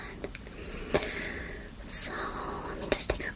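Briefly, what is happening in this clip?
A person whispering.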